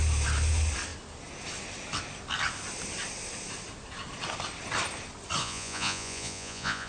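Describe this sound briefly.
A Lakeland terrier and a Plummer terrier pup play-fighting, panting.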